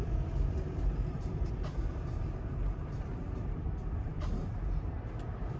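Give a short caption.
Low road and tyre rumble heard inside the cabin of a moving Waymo Jaguar I-PACE electric car, with no engine note.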